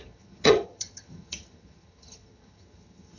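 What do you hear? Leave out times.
Handheld metal lemon squeezer clicking and clinking as lime halves are loaded and pressed for their juice: a few faint, scattered clicks.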